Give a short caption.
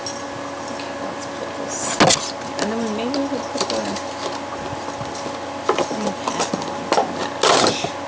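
Handling noise.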